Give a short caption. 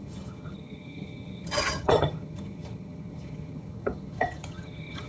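A metal spoon clinking and scraping against a glass mixing bowl as chopped tomatoes are scooped out.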